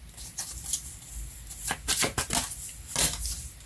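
Tarot cards handled in the hand: faint, short flicking and sliding clicks as cards are drawn from the deck, in a cluster about two seconds in and a stronger one just after three seconds.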